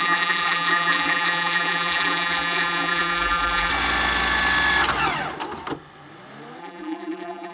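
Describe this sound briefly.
A motor-driven machine starting after a few clicks.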